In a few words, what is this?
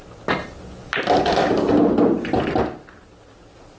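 pool balls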